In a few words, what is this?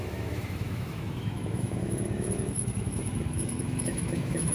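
engine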